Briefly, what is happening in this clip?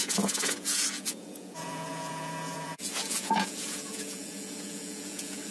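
Plastic bag rustling and crinkling as cake batter is squeezed and scraped out of it into a pan.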